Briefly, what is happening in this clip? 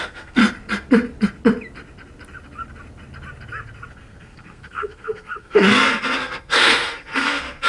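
A person breathing heavily and panting.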